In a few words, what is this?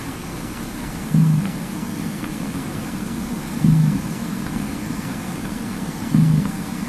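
looped recording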